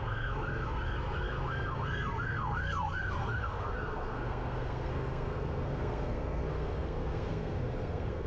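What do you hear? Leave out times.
Emergency vehicle siren.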